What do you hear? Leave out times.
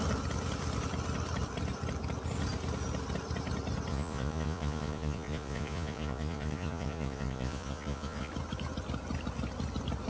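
Motor of a miniature model engine running steadily and driving a small model machine by belt, with a fast, even rattle and a low hum.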